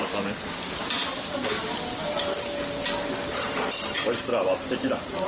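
Shredded cabbage and corn sizzling on a hot iron griddle while metal spatulas chop and scrape through the pile, with quick clacks of steel on the plate.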